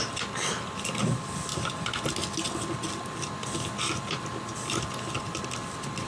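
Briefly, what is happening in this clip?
Small plastic clicks and taps, scattered and irregular, from an action figure's joints and parts being handled as it is posed and fitted onto a toy motorcycle.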